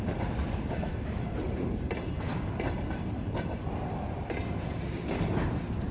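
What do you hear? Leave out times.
Loaded container flat wagons of a freight train rolling past.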